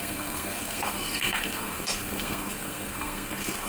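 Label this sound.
spatula and pan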